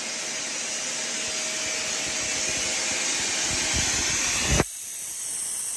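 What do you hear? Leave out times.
Sullair ES-8 25 hp rotary screw air compressor running: a steady, loud rushing hiss with a faint hum.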